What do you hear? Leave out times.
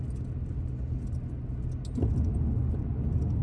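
Steady road noise inside a moving car's cabin: tyre and engine rumble at highway speed.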